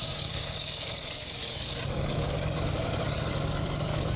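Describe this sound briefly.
Homemade engine-driven table circular saw ripping mahogany boards.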